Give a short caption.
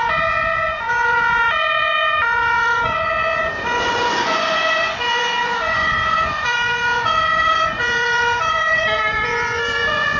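Several German emergency vehicles' two-tone sirens (Martinshorn) sounding at once, each stepping back and forth between two pitches at its own rate.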